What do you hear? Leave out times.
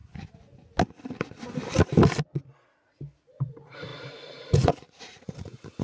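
Knocks and rustles of the camera being handled.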